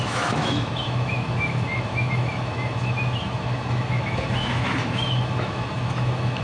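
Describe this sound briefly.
Hands handling parts on a workbench.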